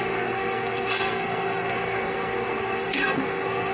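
Steady room hum with two steady tones, and a short sharp sound about three seconds in, followed by a smaller one.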